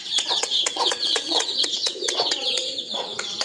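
A flock of pigeons and chickens at feed: constant high chirping, pigeons cooing, and many sharp taps of beaks pecking at the feed.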